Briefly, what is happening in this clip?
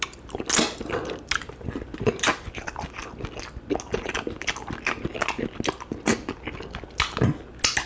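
Close-miked wet chewing and mouth sounds of a person eating duck meat and draw-textured ogbono soup with his fingers, with irregular sharp smacks, several of them louder, scattered throughout.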